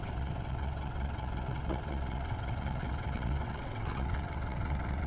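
An SUV's engine running at low revs with a steady low rumble as it takes up a tow strap to pull another SUV out of the mud.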